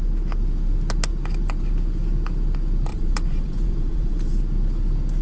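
A car engine idling with a steady low hum, with scattered light clicks and ticks of a small cardboard box being handled and its tape seals picked at.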